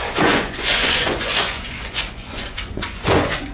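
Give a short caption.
Rummaging: objects being shifted and clattered about, with several sharp knocks.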